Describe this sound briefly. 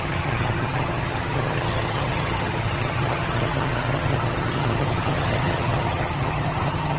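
The Cummins M11 10.8-litre inline-six diesel of a Ford Aeromax L9000 dump truck idling steadily.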